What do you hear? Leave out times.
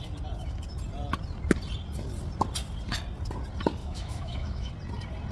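Tennis rally on a hard court: tennis balls being struck by rackets and bouncing, a string of sharp pops at irregular intervals over a low steady rumble.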